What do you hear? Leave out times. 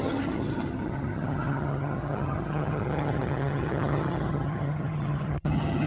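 Jet engines of Blue Angels F/A-18 Super Hornets flying in formation overhead: a loud, steady roar.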